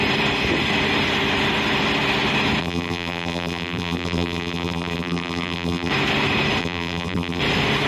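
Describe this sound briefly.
Sterling hook lift truck's Detroit Diesel Series 60 engine running steadily to power the hydraulics as the hook arm is moved.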